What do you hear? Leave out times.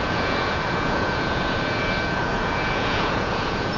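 Japan Airlines Airbus A350-900's Rolls-Royce Trent XWB jet engines during a landing, from approach through touchdown and rollout.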